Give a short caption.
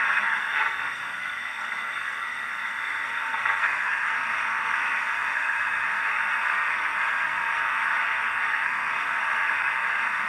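Sound decoder in an N gauge Class 251 Blue Pullman model playing diesel engine sound through its tiny speaker. After two faint clicks.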